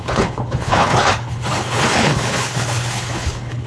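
A bag crinkling and rustling in irregular bursts as it is opened and handled and fruit is taken out of it.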